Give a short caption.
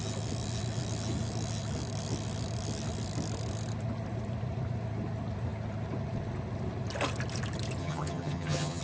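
A small boat's outboard motor running steadily, with water rushing past the hull.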